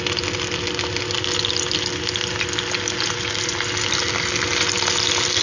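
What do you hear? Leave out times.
Small bullfrog frying in a pan: a steady crackling sizzle that grows slowly louder, with a faint steady hum beneath it.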